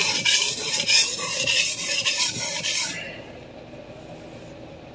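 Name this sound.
knife sharpening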